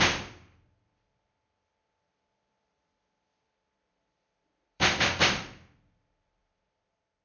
knocking on metalic door
knocking tree times on a metalic door, close up, several takes.
Note that a small electric rumble should be removed
France, 2018
recorded with Schoeps AB ORTF
recorded on Nagra Ares BB
knocking, metalic, door, knock, knocks